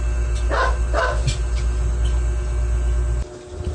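A dog barking twice in quick succession, about a second in, over a steady low hum that cuts off suddenly near the end.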